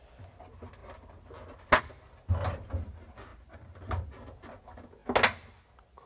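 Knocks and clunks from the body of a CrystalBlast 3624 sandblast cabinet as it is handled and fittings are pushed into place. The two sharpest knocks come about two seconds in and near the end, with a few duller thuds between them.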